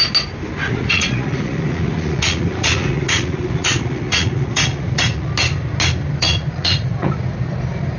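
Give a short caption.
Metal parts clinking and knocking as a bearing and pulley are fitted onto a shaft.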